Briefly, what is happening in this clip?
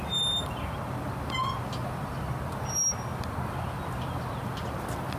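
Playground swings squeaking as they swing back and forth.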